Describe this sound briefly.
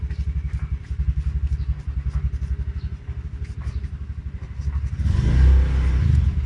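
A motor vehicle engine starts abruptly and runs close by with a fast, even firing beat.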